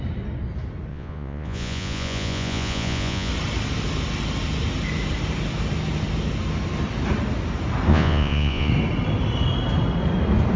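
New York City subway train in an underground station, with a steady running and hissing noise. Wheels squeal from about seven and a half seconds in, and the noise grows louder near the end as the train begins to pull out.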